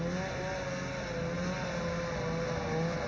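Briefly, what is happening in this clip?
1998 Arctic Cat ZR 500 snowmobile's 500cc liquid-cooled two-stroke engine running while ridden, its revs rising and falling.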